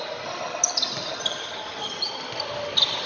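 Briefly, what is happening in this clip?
Basketball game on a hardwood gym court: the ball bouncing, high sneaker squeaks on the floor, and voices in the background.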